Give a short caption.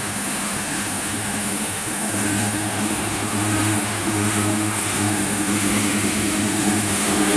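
High-pressure washer running steadily: the pump's hum under the hiss of the water jet from a rotating turbo nozzle spraying brickwork.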